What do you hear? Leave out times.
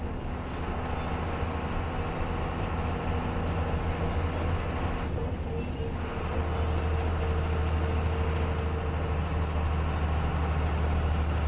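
Engine and road noise of a moving vehicle heard from inside its cabin: a steady low drone.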